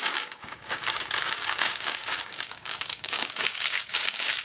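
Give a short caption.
Plastic bag of Lego pieces crinkling as it is handled and torn open: a dense, irregular run of crackles with short pauses.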